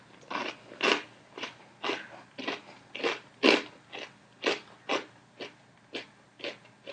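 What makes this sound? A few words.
chewing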